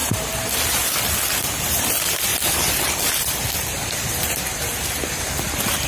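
Footsteps through dry fallen leaves and twigs on a forest floor, the leaf litter rustling and crackling underfoot in short irregular bursts. A single sharp click just after the start is the loudest sound.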